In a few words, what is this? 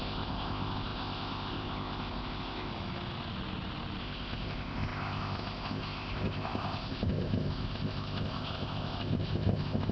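farm machinery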